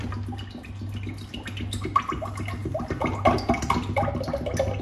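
Sunflower oil glugging out of a plastic bottle as it is poured into a stainless steel pot, the gurgling growing busier from about two seconds in. A low steady hum runs underneath.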